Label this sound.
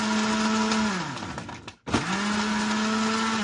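blender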